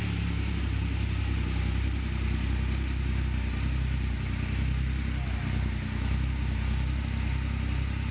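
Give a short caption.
Triumph Rocket 3 GT's 2,500 cc three-cylinder engine idling, loud and steady with an even pitch.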